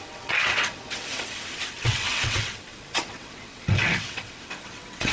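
Groceries being unpacked onto a kitchen counter: plastic packaging crinkling and rustling, and packets and cartons set down with several soft thumps, the sharpest near the middle.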